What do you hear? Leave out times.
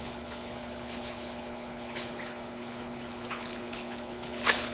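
A room humidifier running: a steady hum with faint watery trickling and dripping.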